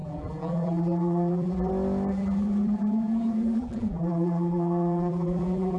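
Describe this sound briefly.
VW Lupo GTI's 1.6-litre four-cylinder engine heard inside the cabin.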